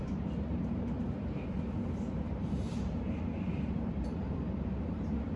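Steady low rumble of an electric suburban passenger train running along the track, heard from inside the carriage.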